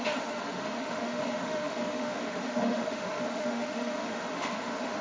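Steady whirring hum of a motor or fan running, with a faint steady tone in it, over tomato sauce simmering in a cast iron skillet on a gas burner. A few faint ticks or pops come and go.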